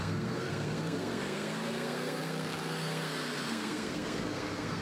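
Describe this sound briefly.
Hemi V8 of a turbocharged Cherokee with a 3-inch exhaust and X-pipe, revved over and over. The exhaust note rises and falls with each rev, with a few short, sharp hissing bursts in between.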